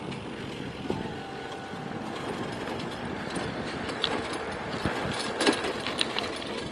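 Steady road and wind noise from riding a bicycle, with a few light clicks and rattles, the sharpest about five and a half seconds in.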